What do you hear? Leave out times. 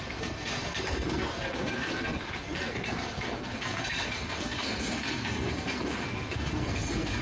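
Ride noise heard from aboard a moving passenger train: steel wheels clattering over rail joints and points, with the coach rattling and a few sharper knocks.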